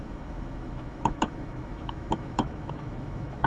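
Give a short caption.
Irregular clicks and taps from a computer keyboard and mouse, several in quick pairs, over a low steady background hum.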